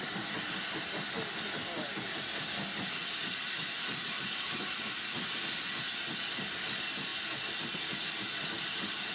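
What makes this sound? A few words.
steam whistle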